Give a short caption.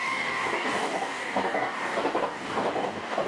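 Passenger train passing through the station at speed. A steady high whine comes first.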